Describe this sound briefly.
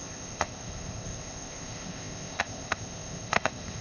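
A steady high-pitched insect drone.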